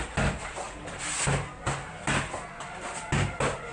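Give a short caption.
Boxing gloves smacking focus mitts: sharp slaps that come in quick combinations of a few punches, with short pauses between.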